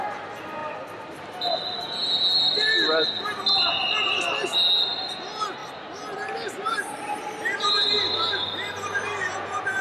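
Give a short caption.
Wrestling-arena hubbub: scattered, indistinct voices and shouts echoing in a large hall.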